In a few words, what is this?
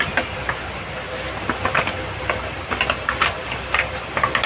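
simmering pan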